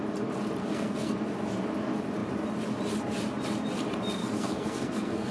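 Hands rubbing seasoning into the raw inside of a split whole pig, a wet rubbing with scattered small slaps and crackles, over a steady machine hum.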